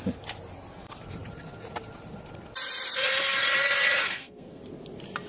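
Small handheld rotary tool with a grinding-stone bit running briefly, a high whine over a grinding hiss, as it takes down brazed filler on the fins of an aluminium cylinder block. It starts about three seconds in and cuts off suddenly after about a second and a half.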